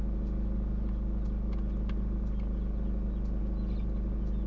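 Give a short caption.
Soldering gun's transformer humming steadily with the trigger held while its tip heats up to solder a heavy XT90 connector, with a few faint ticks.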